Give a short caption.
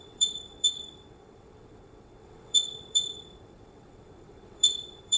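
Geiger counter beeping: about a dozen short, high-pitched chirps at irregular, random intervals, sometimes two close together. Each chirp is one detected count from the radioactive kitchen-dust sample, at roughly 45 counts per minute.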